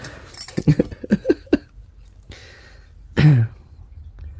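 Metal spoons clinking as one is taken from a glass, then the spoon scraping through a carton of raspberry sorbet, with a single short cough about three and a half seconds in.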